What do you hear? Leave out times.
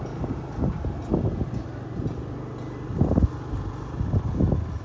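A bus engine idling steadily, with irregular low thumps on the microphone over it.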